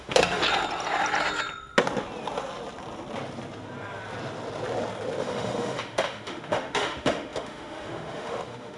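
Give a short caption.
Skateboard wheels rolling over pavement, broken by the sharp clacks of tail pops and board landings several times.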